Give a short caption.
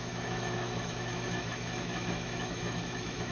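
Steady machine hum from something running in the shop, unbroken throughout with a constant pitch.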